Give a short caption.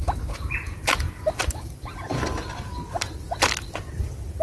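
Francolins pecking seed from a plastic bottle feeder on a wooden stump: irregular sharp taps and clicks, a few louder ones standing out, over a faint low rumble.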